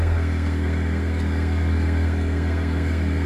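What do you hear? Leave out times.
Crab boat's engine running steadily.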